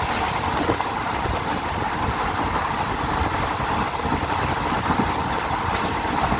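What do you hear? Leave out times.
Wheels of a moving ICF passenger coach running on the rails: a steady rolling track noise with a few clickety-clack rail-joint knocks.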